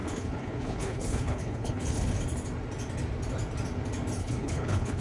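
Inside a moving London double-decker bus on the upper deck: a steady low drive hum with frequent light clicks and rattles from the body.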